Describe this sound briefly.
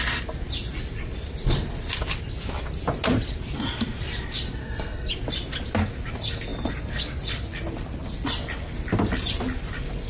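Irregular plastic knocks and clicks, a few of them sharp and loud, as the stock air intake box and its hoses are worked loose and pulled out of a Honda Civic engine bay. Birds chirp faintly in the background.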